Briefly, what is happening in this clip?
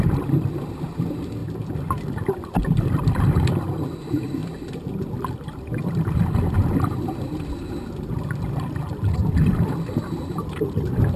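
Muffled underwater sound through a camera housing.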